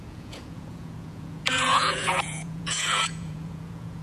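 Necrophonic ghost-box app playing through a phone speaker: a steady low hum, with two short bursts of chopped, voice-like sound fragments about two and three seconds in.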